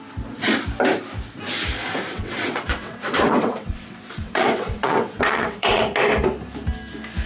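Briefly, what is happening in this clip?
Oak pieces rubbing and knocking together as a stretcher is worked into a leg.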